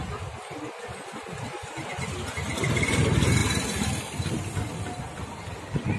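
A motor vehicle engine running in a street, with a low rumble that swells to its loudest near the middle and then eases off.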